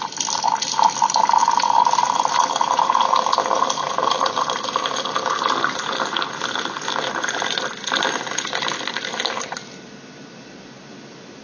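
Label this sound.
pouring liquid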